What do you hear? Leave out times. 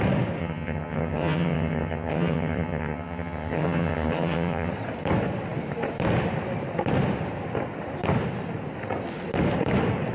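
Aerial fireworks shells bursting in a rapid, irregular barrage of bangs with a rumble between them.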